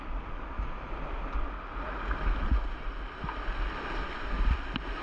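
The river Derwent running high and fast, an even rushing of water, with wind buffeting the microphone in low rumbles and a few faint knocks.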